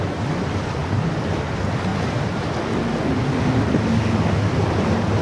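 Inboard engines of a convertible sportfishing yacht running with a steady low drone as it pushes through choppy inlet water. Surf and bow-wave wash sound throughout, with wind buffeting the microphone.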